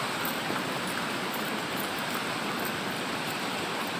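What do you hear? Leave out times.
Steady rush of a flood-swollen river, slowly fading.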